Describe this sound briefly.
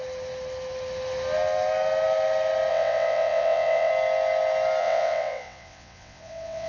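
Steam whistles blowing long, held blasts.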